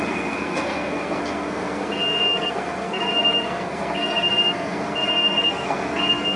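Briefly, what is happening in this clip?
Kubota compact track loader running steadily while dozing dirt.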